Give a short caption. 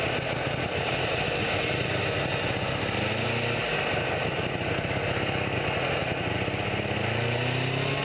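1972 Ski-Doo T'NT 775 snowmobile's two-stroke twin running under way, its pitch rising and falling with the throttle several times.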